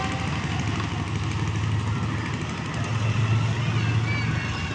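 Diesel locomotive horn dying away in the first moment, then a steady low engine drone from the approaching locomotive and motorcycles at the level crossing, swelling a little around the middle.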